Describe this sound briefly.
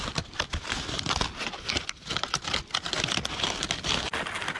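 A knife cutting into the bark of a dead birch trunk and prying a sheet of it loose.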